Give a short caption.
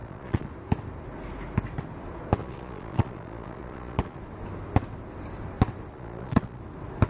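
A basketball bouncing on a hard outdoor court.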